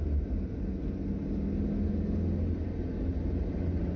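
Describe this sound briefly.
Steady low rumble of a moving car's engine and tyres on the road, heard from inside the car, with a faint steady hum running through it.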